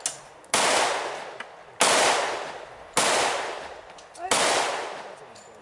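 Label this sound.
gunshots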